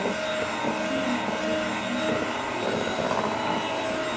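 Electric hand mixer running steadily, its beaters whipping a thick cream mixture in a metal bowl.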